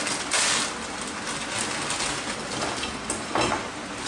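Plastic wrapper of a Maggi instant-noodle packet rustling and crinkling as it is handled and emptied over a steel pot, with two brief louder bursts, the first and loudest about half a second in.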